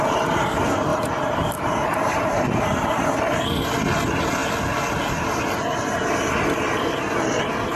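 Hose-fed gas torch burning steadily with an even rushing hiss, used to heat-shrink the cable joint's sleeves.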